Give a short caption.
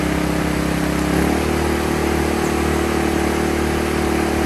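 Sportsman 1000-watt inverter generator engine running under the load of a 150-watt fan.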